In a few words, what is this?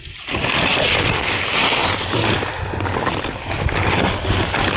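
plastic sack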